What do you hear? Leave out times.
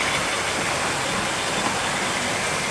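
HO scale model steam trains running on layout track: a steady rolling hiss and rumble of the wheels and locomotives.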